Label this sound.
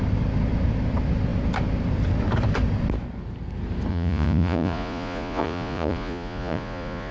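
car blower fan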